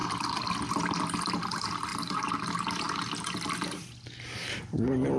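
Water running from a countertop water dispenser's push-button spigot into a glass measuring cup, a steady trickle that stops suddenly about three and a half seconds in.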